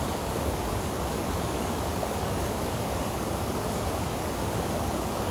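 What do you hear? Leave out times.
Steady rushing of white-water rapids and a small waterfall pouring over rocks into a pool.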